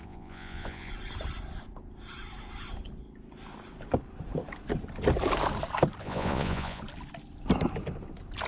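Water splashing beside a plastic kayak, with several sharp knocks and scrapes on the hull and rod gear, as a hooked fish thrashes at the surface. A faint steady hum runs underneath.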